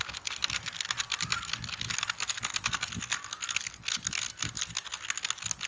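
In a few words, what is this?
computer keyboard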